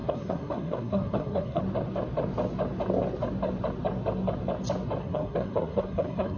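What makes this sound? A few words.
heart monitor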